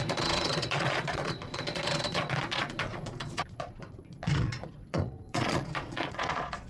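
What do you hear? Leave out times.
Anchor chain being hauled up by hand over a boat's bow, its links rattling and clinking in irregular metallic clicks.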